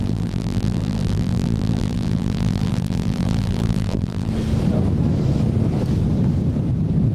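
Wind buffeting the microphone aboard a moving boat, over the wash of water and a steady low engine hum that stops about four and a half seconds in.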